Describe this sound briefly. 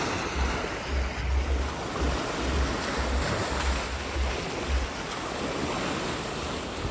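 Small sea waves washing and splashing over shoreline rocks, a steady rushing hiss of surf that swells and eases.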